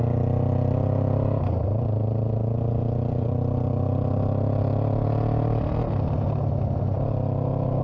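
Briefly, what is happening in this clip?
Kawasaki Ninja 500R's parallel-twin engine running under way, its revs dipping and climbing with the throttle.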